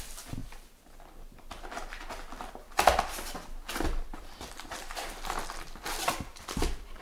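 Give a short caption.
Trading-card hobby box being torn open and its wrapped packs pulled out and set down on the table: irregular cardboard tearing, wrapper crinkling and light handling knocks.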